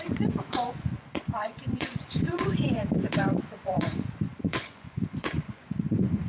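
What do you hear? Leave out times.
Basketball being dribbled on asphalt.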